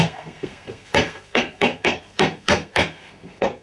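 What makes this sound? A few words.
hammer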